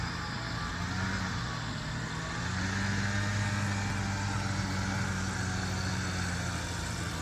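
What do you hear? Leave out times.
A steady low motor drone.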